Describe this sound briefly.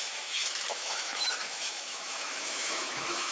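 Camera shutter clicks and a few short, high focus beeps, over faint rustling.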